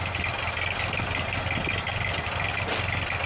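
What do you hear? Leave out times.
1948 Ford 8N tractor's four-cylinder flathead engine idling steadily.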